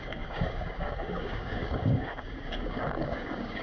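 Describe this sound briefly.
Underwater noise of a swimming pool heard through a submerged camera during underwater rugby: steady rushing and gurgling of water and air bubbles stirred by players' fins and bodies, with a few muffled knocks.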